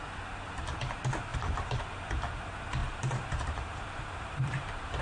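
Computer keyboard typing in short bursts of keystrokes with pauses between, starting about half a second in.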